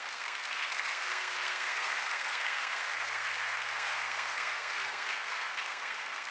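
Congregation applauding: steady, dense clapping throughout.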